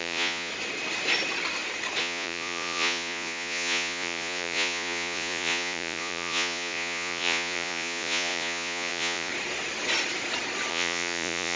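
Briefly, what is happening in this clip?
Loud machinery running.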